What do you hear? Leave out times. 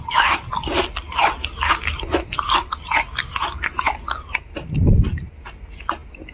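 Close-up biting and chewing of a chunk of freezer frost.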